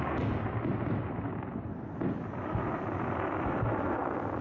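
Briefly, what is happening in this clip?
Fireworks display going off in the distance: a continuous rumble of overlapping bursts.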